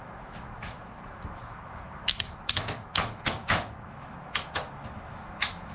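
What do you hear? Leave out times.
Sharp, irregular metallic clicks and taps as small parts and a hand tool are set into and against the aluminium wing spar.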